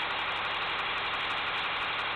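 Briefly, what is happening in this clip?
Labrie Minimax garbage truck engine idling steadily.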